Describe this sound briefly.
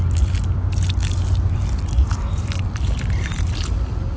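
Water poured from a plastic bottle onto loose potting soil, with scattered small splashes and crackles over a steady low rumble.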